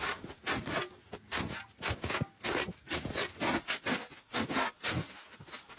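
Packed snow crunching under a snow shovel and boots as a snow shelter is dug out: a quick run of short, sharp crunches, about three a second.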